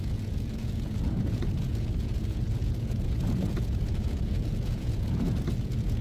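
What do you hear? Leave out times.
Heavy rain beating on a car as it drives, over a steady low rumble of engine and road.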